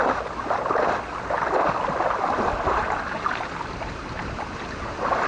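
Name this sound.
water splashing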